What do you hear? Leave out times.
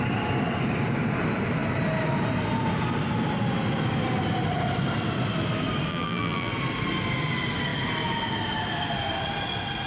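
New York City subway trains.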